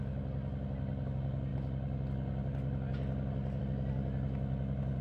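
An engine running at a steady speed: a constant low drone that does not change.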